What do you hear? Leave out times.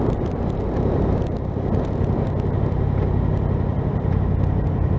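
Motorcycle engine running steadily at low speed and idling, with a constant low hum and road noise, heard from a helmet-mounted camera.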